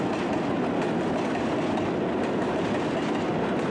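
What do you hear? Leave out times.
New York City Subway R62 train running over elevated steel track, its wheels rumbling and clattering.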